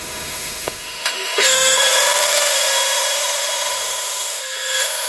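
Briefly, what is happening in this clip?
Portable line boring machine turning its boring bar, the tool bit cutting the steel face of the bore.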